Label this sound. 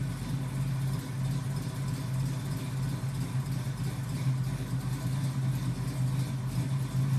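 car engine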